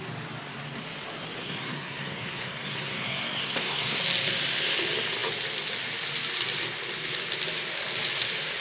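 N-scale model train, a BR 17 steam locomotive with its coaches, running past on the track: a motor-and-wheel hiss that grows louder from about three and a half seconds in as the train nears, with rapid irregular clicking of wheels on the rails. The locomotive is still running jerkily after cleaning, which the owner thinks means the motor needs taking apart.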